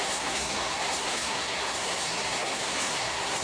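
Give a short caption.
Container freight train hauled by an electric locomotive passing close by, its wagon wheels clattering over the rail joints in a steady run of clacks.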